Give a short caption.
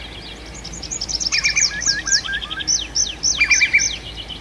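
Songbird singing.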